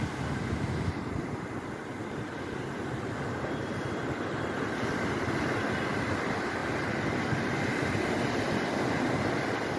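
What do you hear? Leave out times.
Sea surf breaking on a sandy shore: a steady, loud roar of waves with a deep rumble underneath.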